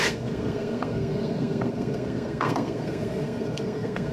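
Plastic clicks and knocks as Carling rocker switches are pushed into a plastic UTV dash panel, with a louder double click a little under three seconds in. A steady hum lies underneath.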